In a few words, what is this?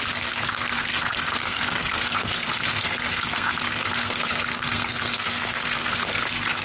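frying chicken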